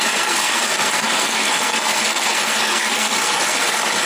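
Motorised Corona hand grain mill, turned by an old 18 V cordless drill motor run from a 12 V supply in low gear, grinding grain with a loud, steady mechanical grinding noise.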